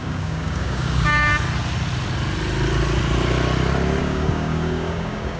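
A motorbike riding up and passing, its small engine running with a steady low note, and a short horn toot about a second in.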